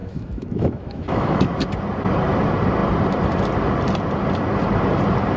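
Steady noise of a car running, heard from inside the cabin, setting in sharply just under one and a half seconds in, with a few light clicks over it.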